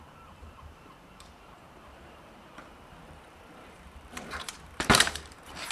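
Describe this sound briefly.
A Specialized Demo 8 downhill mountain bike knocking and clattering against tarmac as it is ridden and bounced.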